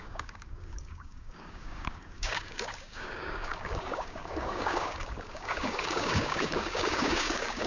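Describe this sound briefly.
A hooked chinook salmon thrashing and splashing at the surface of a shallow stream in repeated, irregular surges.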